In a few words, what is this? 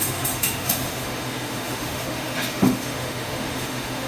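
cutlery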